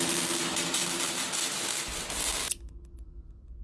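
Dense crackling hiss lasting about two and a half seconds, then cutting off suddenly and leaving a faint low hum.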